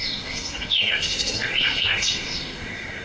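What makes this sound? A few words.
bird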